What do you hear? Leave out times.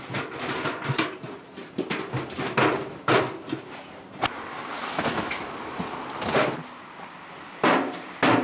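Stainless-steel barrel roasters and their lids being handled and set down, giving an irregular series of metallic knocks and clanks.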